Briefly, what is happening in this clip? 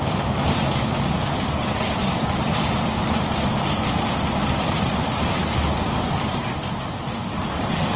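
KMB bus running on the road, heard from inside the passenger cabin.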